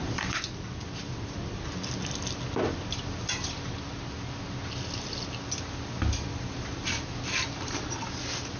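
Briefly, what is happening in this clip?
Old leatherette adhesive being scraped and rubbed off a metal camera body: a faint scratchy rubbing broken by scattered sharp clicks and taps, over a steady low hum.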